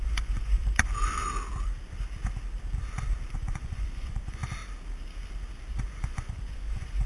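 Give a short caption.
Mountain bike riding a dirt forest trail: steady low wind noise on the microphone and tyre rumble, with scattered knocks and rattles from the bike over bumps.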